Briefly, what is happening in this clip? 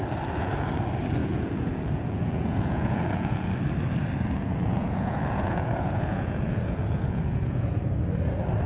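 Lockheed Martin F-35A Lightning II's F135 afterburning turbofan, a high whine over a loud roar during a slow, gear-down pass.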